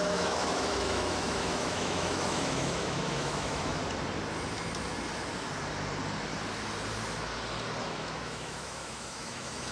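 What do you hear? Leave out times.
Road traffic.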